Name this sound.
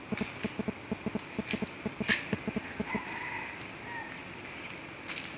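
chicken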